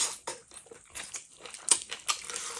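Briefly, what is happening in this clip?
Eating sounds from bare hands tearing apart and squeezing gravy-soaked mutton leg and rice: many rapid, irregular wet clicks and squelches, along with chewing.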